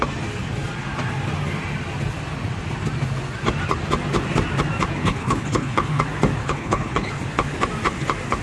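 Heavy cleaver chopping on a thick round wooden chopping block: a fast run of sharp knocks, several a second, starting about three and a half seconds in, over a steady low traffic hum.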